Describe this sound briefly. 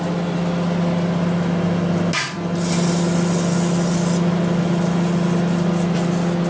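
Panasonic inverter microwave oven running with a steady hum while a telephone circuit board full of small electrolytic capacitors burns inside it. A handful of sharp pops sound through.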